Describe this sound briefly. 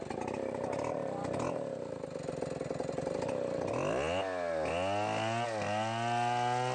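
Stihl two-stroke chainsaw running at low speed.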